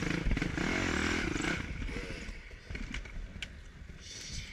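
Dirt bike engine revving up and down under throttle. After about two seconds it drops to a quieter, steadier run, with a few sharp clicks and clatter.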